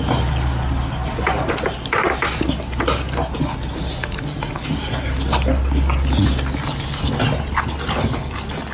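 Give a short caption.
An American Bully dog eating meat and bones from a bowl.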